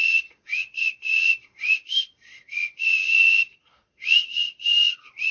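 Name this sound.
whistle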